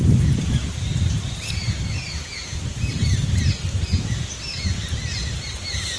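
Birds chirping over and over in short, quick falling notes, over a low, uneven rumbling noise.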